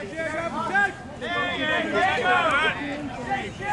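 People chatting, several voices overlapping with no clear words.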